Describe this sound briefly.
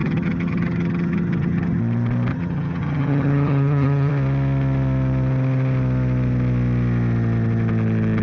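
Ducati 1098S L-twin motorcycle engine at speed on a race track, recorded onboard.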